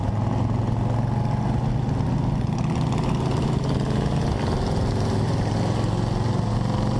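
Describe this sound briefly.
Motorcycle engine running steadily at highway speed from the rider's seat, with wind and road noise over it.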